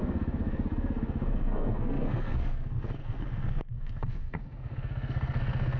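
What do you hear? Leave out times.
KTM dirt bike's single-cylinder engine running at low revs with a steady chugging as it is ridden slowly down a steep trail on a flat front tire.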